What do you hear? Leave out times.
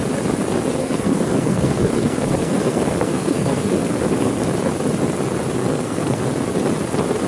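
Heavy rain falling in a steady, even downpour.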